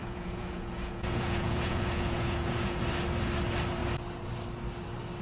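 Steady electrical hum from a fluorescent ceiling light, under the rushing drone of a wall air-conditioning unit running. The drone swells about a second in and drops back about four seconds in.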